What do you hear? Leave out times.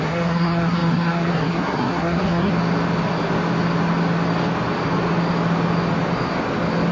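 Steady mechanical drone.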